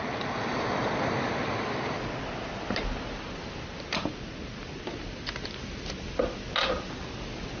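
Gas torch hissing, dying away about two seconds in, then about five sharp metallic clicks and taps, the loudest about four seconds in, as pliers pick at a small copper piece and solder beads on a wooden workbench.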